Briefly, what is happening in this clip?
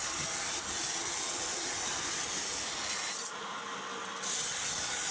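Vertical bandsaw cutting thin aluminum sheet: a steady rasping hiss of the blade through the metal.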